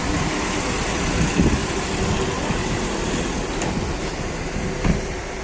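Outdoor noise of wind buffeting the microphone over the engine and road noise of a van driving away, with two brief knocks about three and a half and four and a half seconds in.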